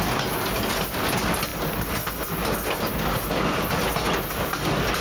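A passenger train rolling along jointed track, heard from the rear of the train: a steady rumble of wheels on rail with frequent clacks as the wheels cross the rail joints.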